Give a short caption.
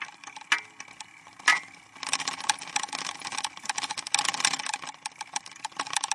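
Mountain bike with a springer dog attachment rolling over a paved street.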